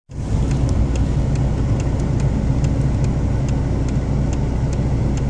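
Steady low rumble of a car's engine and road noise heard from inside the cabin, with a light, regular ticking about two or three times a second.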